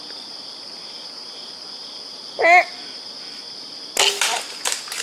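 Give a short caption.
Bowtech Carbon Rose compound bow shot at a deer.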